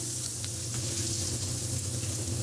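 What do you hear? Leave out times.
Minced-meat ćevapi and a pljeskavica patty sizzling steadily on a hot grill grate. Metal tongs click against the grate now and then, over a steady low hum.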